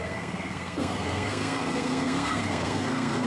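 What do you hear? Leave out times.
A motor vehicle passing on a nearby road.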